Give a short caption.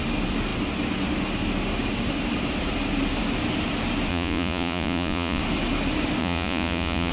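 Steady running noise of a vehicle: an even rumble and hiss with a low hum underneath, unchanging throughout.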